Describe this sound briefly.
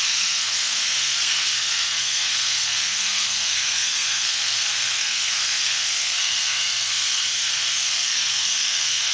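Hand-held spray gun fed by air through a hose, hissing steadily as it sprays a chrome coating onto a wine glass.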